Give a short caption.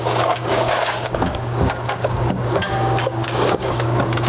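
Steel fish tape being fed off its reel and pushed through a drilled hole in a wooden bookshelf: a dense, continuous run of quick clicks, scrapes and rattles of metal against wood.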